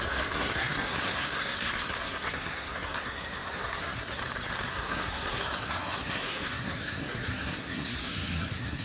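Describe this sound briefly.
Cars of a Union Pacific manifest freight train rolling past on the rails, a steady rolling noise throughout.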